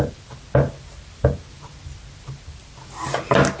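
A clear acrylic-mounted photopolymer stamp tapped onto an ink pad to ink it up: three short, soft taps in the first second and a half.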